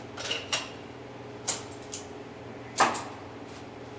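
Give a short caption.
Metal clanks and knocks as a coil spring is worked onto a new strut held in a wall-mounted spring compressor.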